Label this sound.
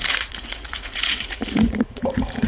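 plastic wrapper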